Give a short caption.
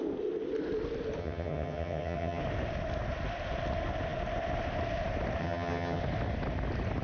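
Wind buffeting the microphone as a drift trike runs fast downhill on a wet road, mixed with the hiss of its wheels on wet asphalt.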